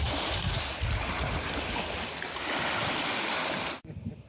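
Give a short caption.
Wind buffeting the microphone with a steady rush of flood-swollen river water along the bank, in uneven low gusts.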